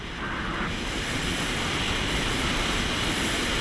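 Wind buffeting the microphone of a selfie-stick camera in paraglider flight, a steady rushing noise that gets louder about a second in.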